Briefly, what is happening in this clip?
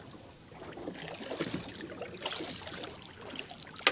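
Choppy water sloshing around a small fishing boat, with wind noise and scattered handling clicks and knocks.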